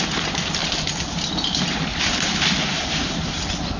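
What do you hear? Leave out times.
A hooked asp splashing at the surface as it is played in close to the bank: several separate short splashes.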